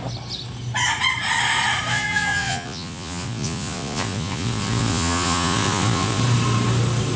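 A rooster crowing once, starting about a second in and falling in pitch at the end, over a steady low hum.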